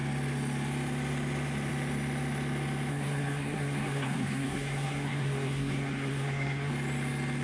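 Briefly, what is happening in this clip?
2005 John Deere 110 tractor loader backhoe's 43 hp diesel engine running at a steady speed while the backhoe boom and bucket are worked.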